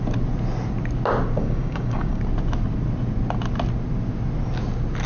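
Light clicks and taps of a hand screwdriver and small screws on the metal frame of a 1920s Monroe mechanical calculator as it is unscrewed, with one sharper click about a second in. Near the end come a quick cluster of light clicks and some plastic rustling.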